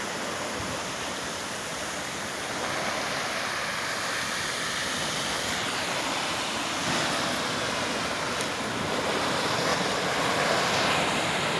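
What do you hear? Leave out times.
Atlantic surf breaking on rocks and washing up a sandy beach, swelling and ebbing with each wave.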